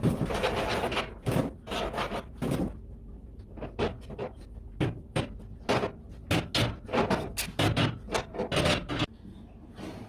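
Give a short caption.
Metal grill parts being taken out and handled: a long run of sharp clanks and knocks as steel pieces and cast grill grids are lifted and set down.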